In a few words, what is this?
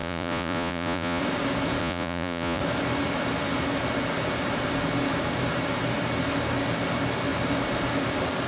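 TIG welder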